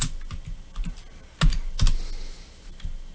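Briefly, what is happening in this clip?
Typing on a computer keyboard.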